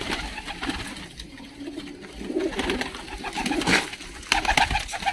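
Domestic fighting pigeons cooing, several low coos, with scattered small rustles and clicks from the flock.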